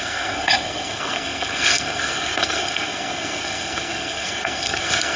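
Two sharp knocks of a knife striking a wooden cutting board as grilled octopus is cut, about two seconds apart, followed by a few faint ticks of handling near the end.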